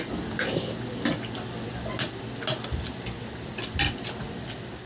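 Metal spoons and a fork clinking and scraping against ceramic plates and bowls during a meal: about half a dozen separate sharp clinks, each a second or so apart.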